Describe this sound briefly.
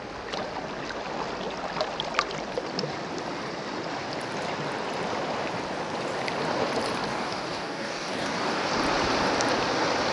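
Flowing water.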